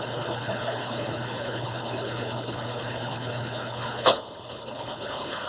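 Consul CWG12 top-load washing machine in its spin cycle, the motor running with a steady hum while the basket spins the wet cloths. About three and a half seconds in there is a single sharp click, and the motor hum stops as the basket carries on spinning down.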